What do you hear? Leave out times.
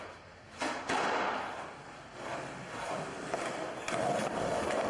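Skateboard wheels rolling over rough asphalt in a loud, steady grind.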